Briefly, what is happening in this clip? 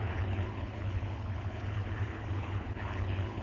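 Propeller aircraft piston engines droning steadily, on an old, muffled film soundtrack.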